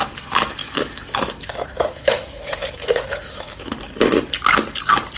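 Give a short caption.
A block of ice in a clear plastic bag being squeezed and broken by hand.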